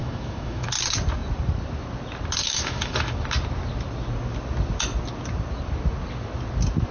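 Socket ratchet working the bolts of an AP Racing two-piece brake rotor: two short bursts of rapid pawl clicking about a second and two and a half seconds in, then a few single metallic clicks.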